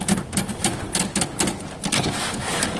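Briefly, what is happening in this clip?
A screwdriver is backing small screws out of a laser printer's sheet-metal shield and frame, making a run of quick metallic clicks and ticks. There are a few louder handling rattles from the tool and loosened metal parts.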